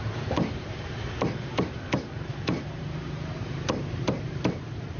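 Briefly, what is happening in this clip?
Cleaver chopping through roast meat and bone on a chopping board: about eleven sharp chops at an uneven pace, over a steady low hum.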